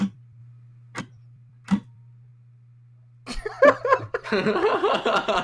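A clock ticking about once a second over a steady low hum. About three seconds in, a sudden loud, rough yell breaks in, a startling shout that cuts through the quiet.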